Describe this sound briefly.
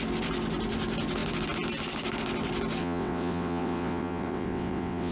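Leather edge being burnished by hand with a piece of cloth and Tokonole cream.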